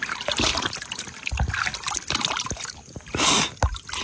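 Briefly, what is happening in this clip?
Spring water trickling and dripping from cupped hands back into a basin as a man drinks from them.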